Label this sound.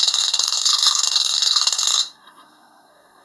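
fishing reel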